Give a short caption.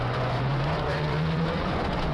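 Car engine heard from inside the cabin, its pitch climbing steadily as the car accelerates.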